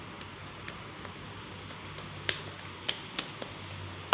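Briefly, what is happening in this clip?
Sharp ticks and knocks on a stainless steel bowl as a ball of soft dough is handled over it, set down in it and pressed flat.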